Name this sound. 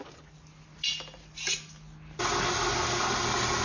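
drill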